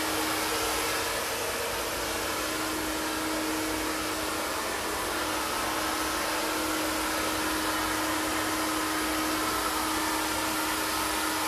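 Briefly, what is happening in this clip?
iTeraCare terahertz handheld health blower running steadily, its fan blowing air with a constant whooshing rush and a steady low hum.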